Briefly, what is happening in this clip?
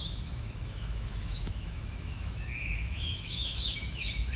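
A wild songbird singing long runs of quick, high chirping notes in three stretches with short pauses between, over a steady low background rumble.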